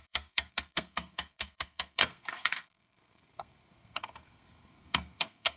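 Light, rapid hammer taps on a steel pin punch, driving a trigger guard pin out of a Charles Daly shotgun's receiver: an even run of about six or seven taps a second for two seconds, a pause, then a few more taps near the end.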